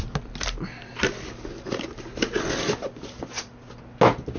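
Cardboard hobby box handled and foil-wrapped trading-card packs rustling as they are taken out and stacked, with scattered light clicks and one sharp knock about four seconds in as something lands on the table.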